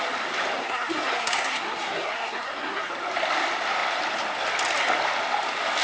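Canal water lapping and sloshing steadily close to the microphone, with a few faint splashes.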